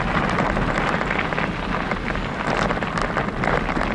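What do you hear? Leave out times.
Bicycle tyres rolling over a gravel and dirt trail: a steady crunching hiss dense with small clicks and rattles from the bike.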